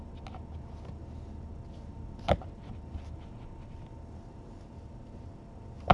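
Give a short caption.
Irregular light clicks and taps, with a few louder sharp knocks, over a steady faint electrical hum.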